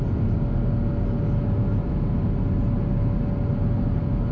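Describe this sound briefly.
Airbus A350-900's Rolls-Royce Trent XWB engines heard from inside the cabin in flight.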